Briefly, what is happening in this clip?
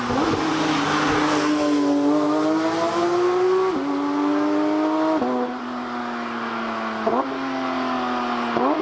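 Porsche GT3's naturally aspirated 4.0-litre flat-six accelerating hard at high revs.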